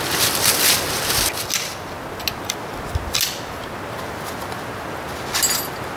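A run of sharp clicks and crackles, then two loud single snaps and a short rapid rattle near the end.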